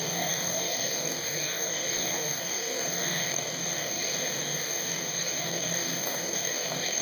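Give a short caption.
A toad calling.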